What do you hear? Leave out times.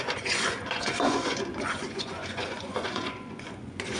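Fried peanuts being stirred and scraped around a nonstick pan with a spatula.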